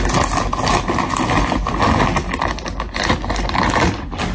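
Packaging crinkling and rustling as a bundle of children's socks is handled, an irregular crackle that goes on with small pauses.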